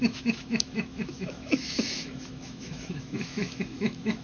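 Soft laughter from people in the room: short, low chuckles repeating about four to five times a second.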